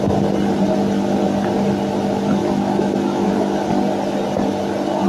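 Steady low electrical hum of an aquarium pump motor, with a couple of faint ticks.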